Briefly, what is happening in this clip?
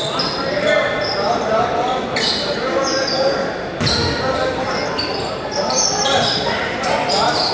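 Basketball game sounds in a large, echoing gym: a basketball dribbling and bouncing on the hardwood court among players' and spectators' indistinct shouts and calls.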